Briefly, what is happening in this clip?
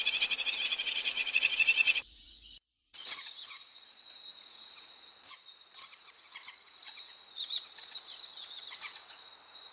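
Birds chirping and calling.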